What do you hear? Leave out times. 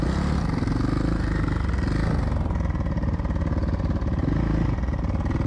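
Suzuki dirt bike's engine being ridden hard, the revs rising and falling again and again through the run.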